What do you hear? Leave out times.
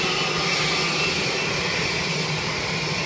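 Boeing 767-300 jet engines running on the ground with a steady whine.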